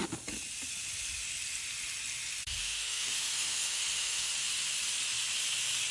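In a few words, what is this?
sizzling meat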